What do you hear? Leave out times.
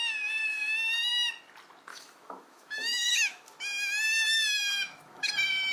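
An animal calling over and over.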